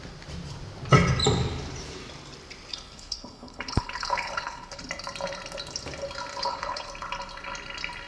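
Antique stall urinal being flushed: a sudden rush about a second in, then water running down into the drain with a steady tone over it, easing off near the end.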